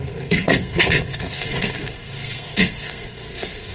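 A gaming chair's seat mechanism being fitted onto its gas-lift cylinder and base: a run of sharp knocks and clacks, several close together in the first second or so, then two single knocks.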